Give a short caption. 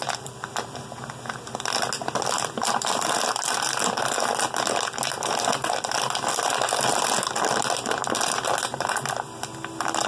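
Foil blind bag of a Funko Mystery Mini crinkling as it is handled and opened, in irregular crackling bursts with a few short pauses.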